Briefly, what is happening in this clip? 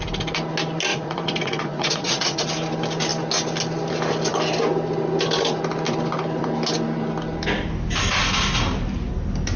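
Quick irregular clicks and taps of small repair tools against a smartphone's plastic parts and the bench, over a steady electrical hum.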